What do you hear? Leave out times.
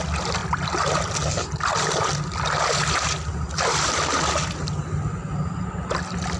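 Shallow water splashing and sloshing as a person wades and moves her hands through it, in several swells.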